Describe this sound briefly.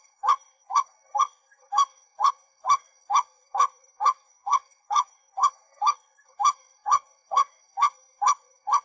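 White-breasted waterhen calling.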